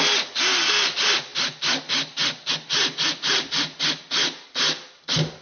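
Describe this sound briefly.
Cordless drill driving a screw through the cabinet back into the wall.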